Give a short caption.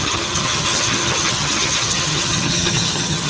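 Chicken korma masala and chicken sizzling as they fry in a pot and are stirred.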